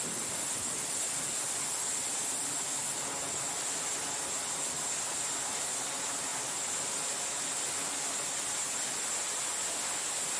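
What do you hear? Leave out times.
Twin Allison T56 turboprop engines of a C-2A Greyhound running on a carrier flight deck: a loud, steady roar with a strong high hiss.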